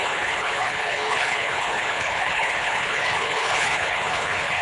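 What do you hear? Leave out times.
Small motorcycle engines running hard and without a break as they circle inside a vertical wooden wall-of-death drum. The engine note wavers slightly up and down.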